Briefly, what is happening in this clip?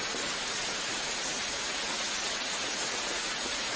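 Steady rain: an even hiss of falling drops, with occasional sharper ticks of single drops.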